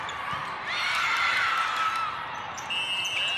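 Indoor volleyball game: sneakers squeak on the court floor and the ball thuds a few times, over a steady murmur of crowd noise in a large hall.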